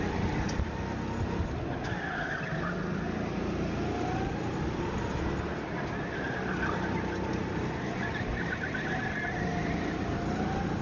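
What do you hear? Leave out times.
Go-kart engines running on a track, their pitch rising again and again as the karts accelerate, over a steady loud engine din.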